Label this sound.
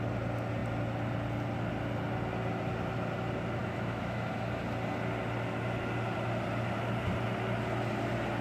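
skid-steer loader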